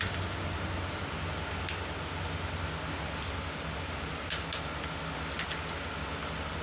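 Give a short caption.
Sharp, scattered metallic clicks from a torque wrench and socket on a 7.3 Powerstroke's injector hold-down bolts as each one is checked, about a dozen in all.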